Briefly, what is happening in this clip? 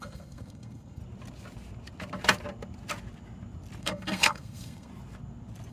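Keys jangling in several short bursts, over a faint steady background hiss.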